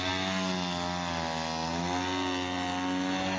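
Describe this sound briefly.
Engine and propeller of a 35% scale Aeroworks Extra 260 RC aerobatic plane.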